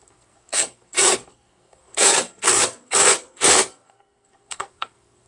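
Ratcheting tool clicking in six short bursts while the engine cover's bolts are run in: two about half a second in, then four more about half a second apart.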